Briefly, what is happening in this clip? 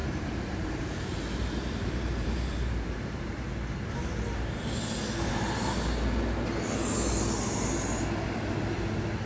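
High Speed Train pulling out: its Mk3 coaches roll past on the rails over a steady diesel drone.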